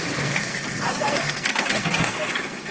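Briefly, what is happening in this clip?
Gerstlauer bobsled roller coaster train running fast along its steel track: a dense rushing of wind and wheel rumble, with a few sharp clatters. Wind buffets the microphone.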